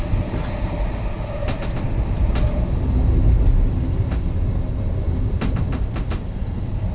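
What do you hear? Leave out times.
Class 69 electric multiple unit running along the line, heard from the driver's cab.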